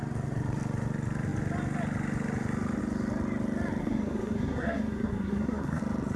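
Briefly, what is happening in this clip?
Small riding lawn mower engine running steadily as the mower drives through shallow water, its pitch shifting slightly a few times.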